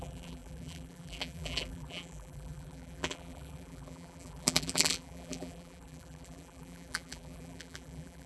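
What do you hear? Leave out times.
Metal clinks, taps and scrapes from handling a kerosene pressure stove.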